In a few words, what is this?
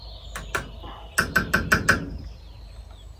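coffee container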